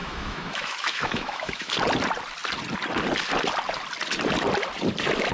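Water splashing and sloshing in irregular, rapid strokes, which cut off suddenly about a second before the end.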